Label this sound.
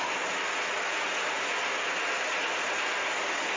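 wire stripping machine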